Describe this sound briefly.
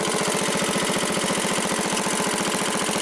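1967 Sears Suburban 10 garden tractor's engine running steadily at working speed while the tractor pushes snow with its front plow blade.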